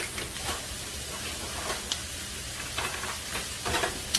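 Sliced mushrooms, green bell pepper and onion sautéing in butter in a nonstick skillet: a steady frying sizzle with occasional small crackles.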